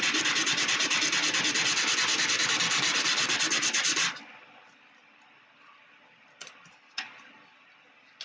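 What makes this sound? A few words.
sanding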